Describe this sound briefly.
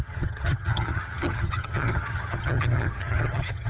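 Water rushing and splashing against a surfboard-mounted action camera as the board rides a breaking wave, with wind buffeting the microphone in a heavy low rumble and constant spray hitting the housing.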